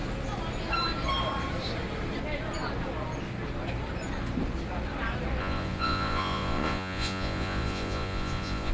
Qingdao E. Rd., Taipei City - In convenience stores
In convenience stores, Binaural recordings, Sony PCM D50 + Soundman OKM II
Zhongzheng District, Taipei City, Taiwan